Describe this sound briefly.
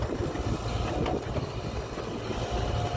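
Hitachi Zaxis 75 compact excavator's diesel engine running steadily, with a thin whine that comes and goes and a few short knocks as the bucket works a pile of wet black spoil.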